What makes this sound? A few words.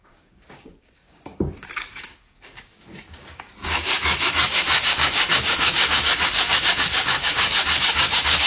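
sanding block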